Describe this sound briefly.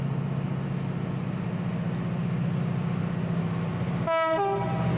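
A Class 68 diesel-electric locomotive's Caterpillar V16 engine running with a steady multi-tone hum and whine.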